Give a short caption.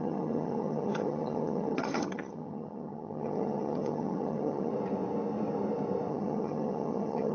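A steady rushing noise.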